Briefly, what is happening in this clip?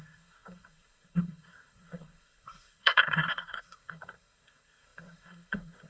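Irregular knocks, thumps and rustles of fishing gear and bags being handled on the deck of a small fishing boat, with water lapping at the hull.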